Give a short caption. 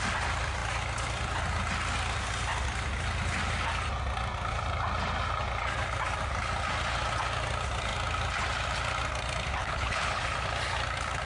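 An engine idling steadily: a continuous low rumble with a steady higher whine running through it.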